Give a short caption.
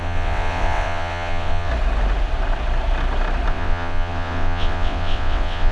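Wind rushing and buffeting over the follow car's camera microphone at downhill speed, with a steady deep rumble of road and engine noise and brief higher hissing spells now and then.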